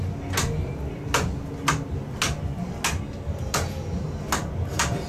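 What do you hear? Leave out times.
Rotary selector switches on a Ferris wheel's control panel being turned one after another.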